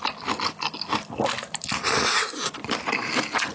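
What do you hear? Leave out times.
Close-miked eating of spicy ramen with kimchi: noodles slurped in long, loud pulls.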